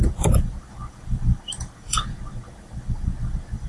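A few sharp clicks of a computer mouse and keyboard, two close together about half a second apart at the start and a fainter one about two seconds in, over faint low background hum.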